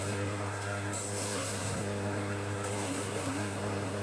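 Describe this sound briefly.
Electric wood lathe running with a steady low hum while a flat chisel cuts and scrapes a spinning wooden spindle, the hissing cut swelling and easing with each pass of the tool.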